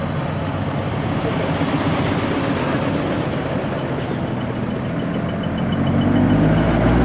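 Decorated trucks driving slowly past, their diesel engines and exhausts running with a steady rumble. A rapid high beeping is heard around the middle, and near the end a truck's deep engine rumble swells as it passes close.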